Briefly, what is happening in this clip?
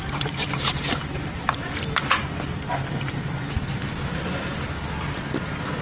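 A knife cutting and scraping along the thick skin of a giant ocean sunfish.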